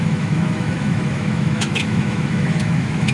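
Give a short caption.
Steady airliner cabin noise: an even low rumble of engines and airflow.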